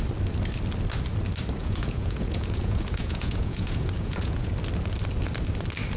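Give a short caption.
Wood fire burning: irregular crackles and pops, a few louder than the rest, over a steady low rumble of the flames.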